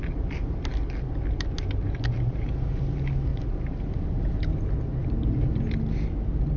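Steady low rumble of a vehicle in motion, with scattered light clicks and rattles.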